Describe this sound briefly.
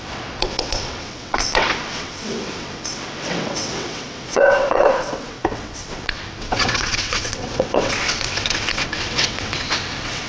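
Cookware being handled on a kitchen counter: a pot, its lid and utensils clinking and knocking.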